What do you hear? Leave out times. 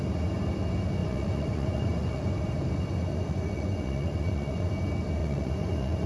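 Steady cabin noise inside an airliner on descent, flaps extended: a low rumble of engines and rushing air, with faint steady whining tones above it.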